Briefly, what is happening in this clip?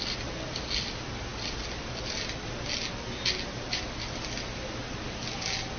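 Billy T. Titan straight razor scraping through lathered beard stubble on the neck.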